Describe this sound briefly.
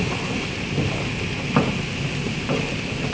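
Diced chicken and sliced mushrooms sizzling in a nonstick frying pan, with a steady hiss.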